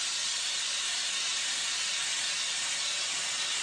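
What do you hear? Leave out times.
Steady hiss of a high-pressure blasting nozzle spraying against a large metal drum, running continuously without a break.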